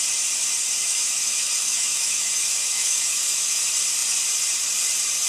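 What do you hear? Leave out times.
Ammco brake lathe turning a hubless brake rotor while its cutting bits shave metal from the rotor faces, a steady high scraping hiss. The cut is set deeper to clean out a ridge and groove worn into the rotor.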